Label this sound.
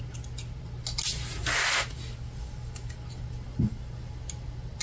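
craft knife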